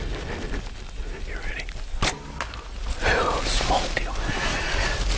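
Mathews Creed compound bow shot: a sharp crack about two seconds in, with a second, fainter crack just after it. Voices follow.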